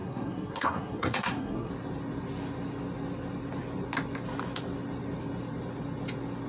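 Small hard objects clicking and clacking as they are handled: a click about half a second in, a quick cluster of louder clacks just after, and a couple more around three and a half to four and a half seconds in, over a steady low hum.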